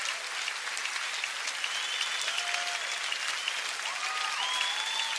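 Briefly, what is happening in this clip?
Large concert audience applauding steadily, dense clapping with whistles and shouted cheers rising and falling over it.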